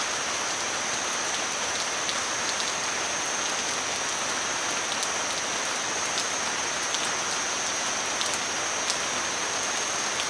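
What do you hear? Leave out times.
Steady heavy rain falling on a metal roof: an even hiss of drops with scattered sharper ticks and a thin steady high tone beneath.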